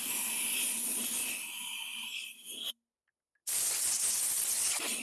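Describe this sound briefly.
Compressed-air blow gun blasting into a lawn mower's gas tank.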